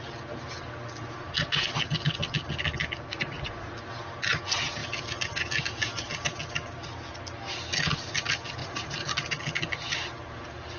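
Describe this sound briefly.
Small hand screwdriver turning screws into a plastic laptop bottom case, in bursts of fine rapid clicking and scraping.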